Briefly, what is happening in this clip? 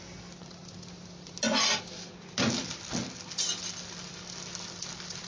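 Msemen dough sheets sizzling on a hot round griddle.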